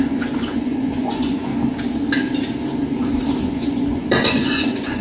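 Metal forks and spoons clinking and scraping against ceramic bowls during a meal: scattered light clinks, with a louder clatter near the end, over a low steady hum.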